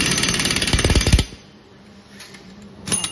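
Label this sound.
impact wrench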